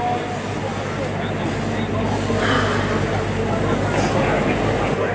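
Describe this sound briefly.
Venison sizzling in a frying pan on a gas stove, under the chatter of people nearby and a steady low hum.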